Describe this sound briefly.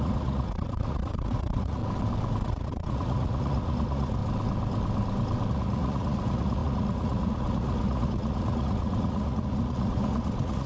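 Cessna 182's piston engine and propeller running at a steady low power while the plane taxis, heard from inside the cabin as a constant drone with a thin steady whine above it.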